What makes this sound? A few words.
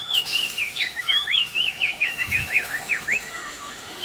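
bird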